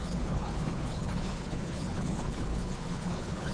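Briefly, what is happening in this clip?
HTM GTL8 articulated tram running on its rails, heard from inside the car: a steady low rumble of wheels and running gear with scattered clicks, and faint whines that rise and fall.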